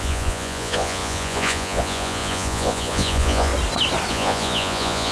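Free-range chickens faintly peeping and clucking, with short, high, falling chirps repeating through the second half. There are a few soft low bumps and clicks.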